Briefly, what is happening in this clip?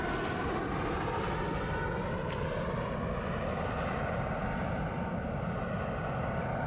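Airplane passing overhead.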